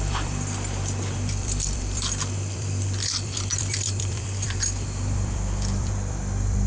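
A bunch of keys jangling and clinking as they are handled, in a cluster of sharp jingles mostly between about one and a half and five seconds in. A low, steady hum runs underneath.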